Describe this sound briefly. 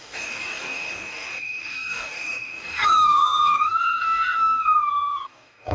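Shower spray running steadily onto tile.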